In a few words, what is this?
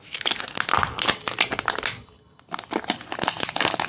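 snack packet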